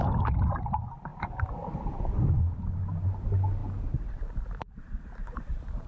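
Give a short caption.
Muffled underwater rumble and water movement picked up by a camera in its waterproof housing.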